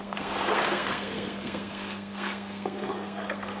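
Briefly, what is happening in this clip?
Several short swishing, rustling sounds from iaido practitioners moving with their swords and hakama, over a steady low electrical hum.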